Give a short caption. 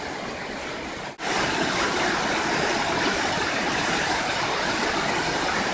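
Whitewater river rushing over boulders and small falls, a steady roar of water.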